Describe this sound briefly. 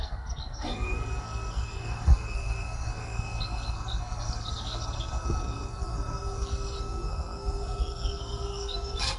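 Steady whine from the HY-RYDER BA-12 trailer boom lift's drive as the boom moves, over a low outdoor rumble, with birds chirping.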